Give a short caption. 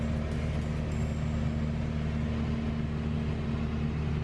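Small plane's engine droning steadily in flight, heard from inside the cockpit, an even low hum with a constant pitch.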